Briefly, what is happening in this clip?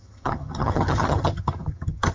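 Loose stones knocking as they are handled and set into a dry-stone wall.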